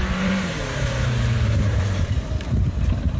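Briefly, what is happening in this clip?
Saturn sedan's engine revving hard and easing off several times as the car is thrashed around a grassy field.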